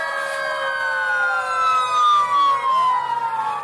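Fire engine sirens wailing together, their pitches sliding slowly down, with one rising again near the end, then cutting off suddenly.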